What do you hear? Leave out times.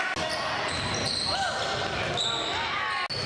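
Live game sound in a gymnasium: a basketball bouncing on the hardwood floor, sneakers squeaking in short high chirps, and players' voices calling out.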